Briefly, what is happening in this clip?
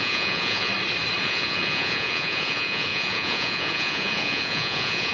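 Factory machinery running.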